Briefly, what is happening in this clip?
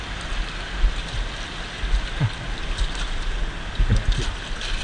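Water lapping and sloshing against a float tube, with light splashes and irregular low bumps as a hand moves in the water.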